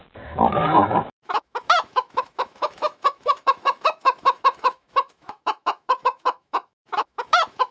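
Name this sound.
chicken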